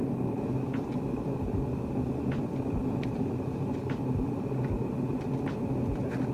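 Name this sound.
rumble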